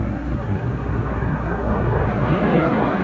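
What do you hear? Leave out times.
Aircraft passing overhead.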